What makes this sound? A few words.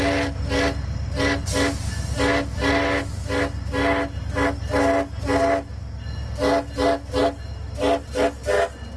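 train horn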